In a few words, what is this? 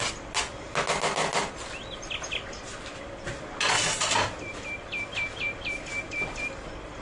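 knife chopping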